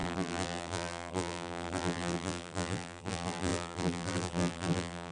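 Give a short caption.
Ground-level firework crackling continuously.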